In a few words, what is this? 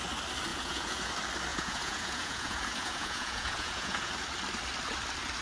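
trickling water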